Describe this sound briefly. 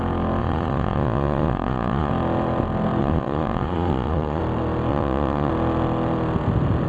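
Propeller-driven RC plane's motor and propeller running steadily, close to the camera, with a droning tone whose pitch shifts a few times as the throttle changes, over rushing air.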